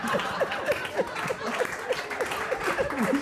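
A group of people laughing hard, many short overlapping bursts of laughter, with scattered clapping.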